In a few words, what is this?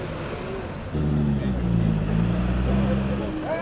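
engine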